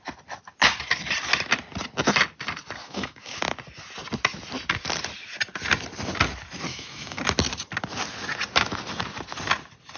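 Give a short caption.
Plastic DVD case and its wrapping being handled and opened.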